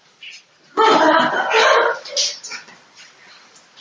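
A person laughing, a burst about a second in that lasts a little over a second, then dies away into faint, brief sounds.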